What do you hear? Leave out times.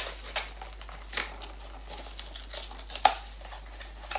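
Small cardboard Funko Mystery Minis box being opened by hand and its contents pulled out: rustling and crinkling, with a few sharp snaps.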